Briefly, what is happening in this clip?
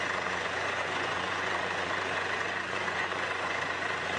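Truck-mounted borewell drilling rig running steadily while drilling. Its engine and air compressor make a loud, even noise, with a continuous hiss as wet cuttings blow out of the borehole.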